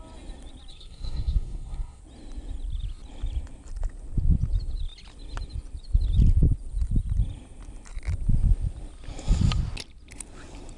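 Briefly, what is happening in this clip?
Irregular low rumbling and thumps of wind and handling on a body-worn camera's microphone, with faint high chirps coming and going in between.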